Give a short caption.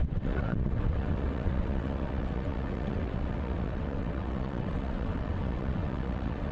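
Steady jet engine noise from Airbus A320-family airliners, one on approach and one on the runway for takeoff, a constant noise heavy in the low end.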